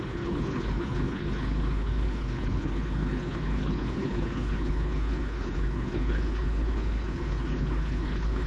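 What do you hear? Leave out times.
Two-stroke Lynx snowmobile engine idling steadily to warm up.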